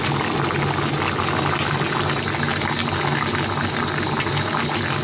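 Fish curry bubbling in a pan: a dense, steady crackle of small bubbles popping, over a steady low hum.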